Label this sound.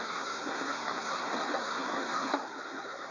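frying oil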